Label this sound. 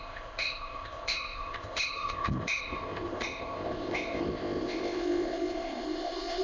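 train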